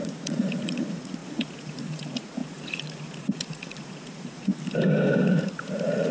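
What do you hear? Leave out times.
Muffled breathing of a snorkeler through the snorkel, heard with the camera underwater.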